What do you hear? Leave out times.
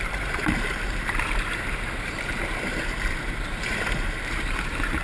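Steady rush of whitewater around a kayak running a river rapid, fading gradually as the boat moves into calmer water.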